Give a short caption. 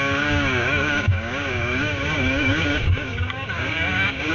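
2017 KTM 250 SX two-stroke motocross engine revving up and down, its pitch rising and falling again and again as the throttle is worked and gears change, with a few short thumps.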